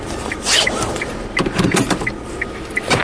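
Scattered knocks, clicks and rustles inside a car as a phone camera is handled and a seatbelt is pulled across and buckled, over a low car rumble.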